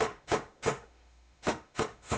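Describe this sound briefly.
Hammer striking a pin punch to drive the firing-pin retaining pin out of an AK-47 type rifle's bolt, the bolt head held in the cleaning-kit tube. There are sharp metallic taps, four of them, a short pause.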